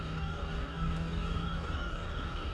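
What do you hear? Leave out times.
Motorcycle engine running steadily at road cruising speed, with wind rushing over the microphone.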